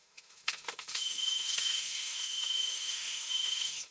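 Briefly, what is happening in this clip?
Rotary floor buffer running across a sanded Douglas fir floor: a steady motor whine over the hiss of its pad scrubbing the wood.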